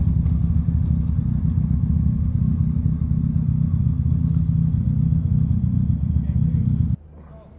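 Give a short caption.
Fiat 124 Spider rally car's twin-cam four-cylinder engine.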